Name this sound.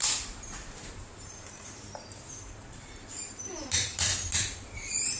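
hammer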